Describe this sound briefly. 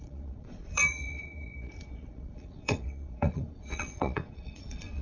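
Ornate metal candle holder clinking as it is handled and laid on the table.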